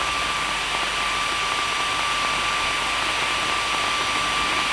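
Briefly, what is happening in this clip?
Steady hiss with a thin, unchanging high tone running through it: the noise floor of an old videotape soundtrack, with no other sound.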